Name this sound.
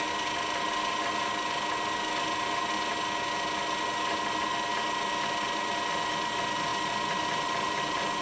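lathe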